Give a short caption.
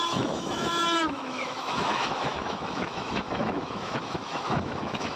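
An oncoming Indian Railways express train passing close by on the next track.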